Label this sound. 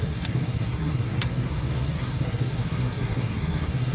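vehicle engine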